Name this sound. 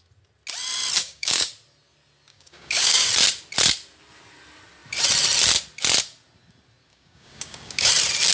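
power drill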